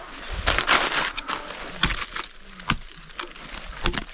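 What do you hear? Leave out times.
Ice tools striking and scraping on ice-glazed rock.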